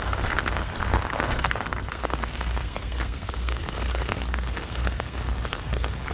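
Rain pattering on an umbrella. After a cut about one and a half seconds in, it gives way to steady rain on wet pavement, with faint calls of black-tailed gulls.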